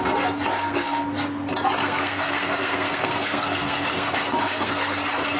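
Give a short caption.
A hot food mixture sizzling steadily in a metal pot as water is poured in, while a metal slotted spatula stirs and scrapes it around the pot. A steady low hum runs underneath.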